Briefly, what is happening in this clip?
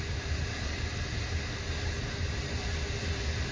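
Passenger ferry under way, its engine a steady low drone.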